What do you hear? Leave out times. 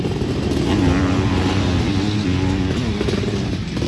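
Motocross sidecar outfits racing through a dirt corner, several engines revving and accelerating one after another, their pitch rising and falling as each outfit passes.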